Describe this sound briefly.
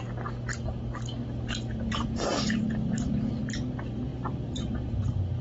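A person chewing and eating mackerel rice porridge from a metal spoon.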